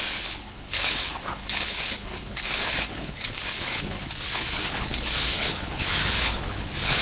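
Aerosol spray paint can hissing in short bursts, about nine in a row, laying a first coat of white paint on a folding bicycle frame.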